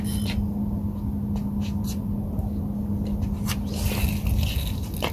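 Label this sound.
wind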